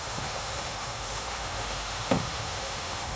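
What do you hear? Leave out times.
Noodles, vegetables and duck breast frying in a hot pan with a steady sizzle, stirred with a wooden spatula that knocks and scrapes against the pan now and then.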